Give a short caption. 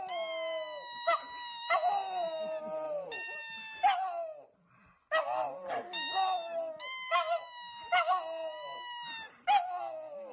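A pug howling in long, wavering calls. There are two bouts.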